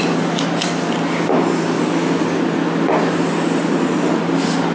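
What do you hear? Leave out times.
Chalk drawing lines on a blackboard: scattered sharp taps and short scrapes as each stroke begins, over a steady low hum.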